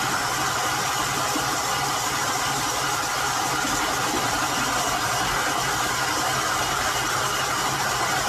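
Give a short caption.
Steady mechanical hum of a running machine.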